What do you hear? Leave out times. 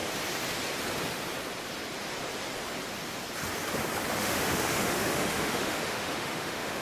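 Sea waves washing in shallow water.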